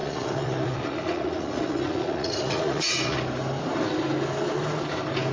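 Blacksmith's coal forge with a large fire burning under its air blast: a steady rushing noise with a low hum that comes and goes in short spells, and one sharp snap about halfway through.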